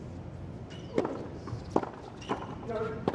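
Tennis ball struck by rackets four times in a quick doubles exchange, the hits coming less than a second apart, over a low crowd murmur.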